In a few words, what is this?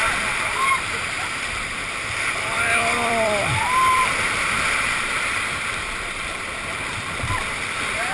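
whitewater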